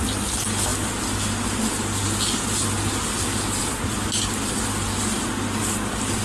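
A hand squeezing and mixing mashed boiled potato filling with chopped onion and chillies in a bowl: soft, irregular squelches and crackles, with one sharp click about four seconds in. A steady low hum runs underneath.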